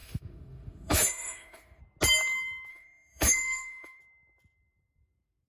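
Three 9mm pistol shots striking an AR500 steel target plate, about a second apart, each a sharp bang followed by a ringing ping that fades over about a second. The ring marks each round as a hit on the steel.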